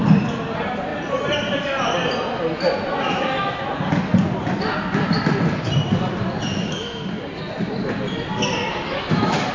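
Floorball game sounds in an indoor hall: many short, high squeaks of shoes on the court floor, sharp clicks of sticks and ball, and players calling out, echoing in the large hall.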